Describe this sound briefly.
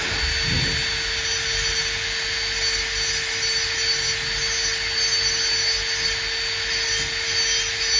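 Electric nail drill running steadily with a constant whir.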